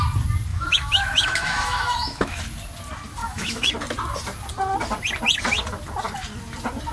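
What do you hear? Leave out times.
A gosling and a duckling peeping and giving short calls throughout, over frequent clicks and knocks of bills pecking at a plastic feeder.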